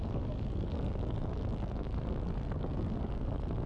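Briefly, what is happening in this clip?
Steady rush of airflow buffeting the microphone of a camera flying under a parachute canopy, loudest as a low rumble.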